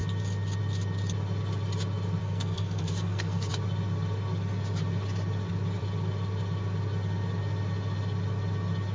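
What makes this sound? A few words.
machine hum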